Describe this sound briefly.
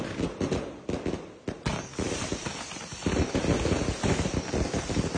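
Fireworks going off close by: a rapid, unbroken run of firecracker cracks and pops.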